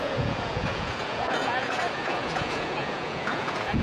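Steady rushing noise of the waterfalls falling into the gorge, with people's voices heard briefly about halfway through.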